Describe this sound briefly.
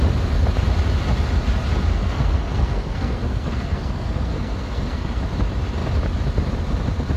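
Wind buffeting on the microphone and road roar from a 2020 BMW M2 Competition at track speed, with the car's twin-turbo straight-six faintly audible underneath and rising in pitch under acceleration at times.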